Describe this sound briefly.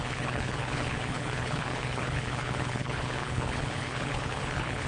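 Hexacopter's six motors and propellers running steadily in flight, a constant multi-pitched whir heard close up from the drone's own onboard camera.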